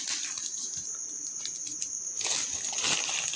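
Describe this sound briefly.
Plastic packaging bag crinkling and rustling as it is handled.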